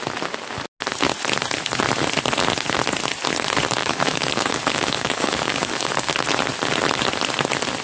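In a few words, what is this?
rain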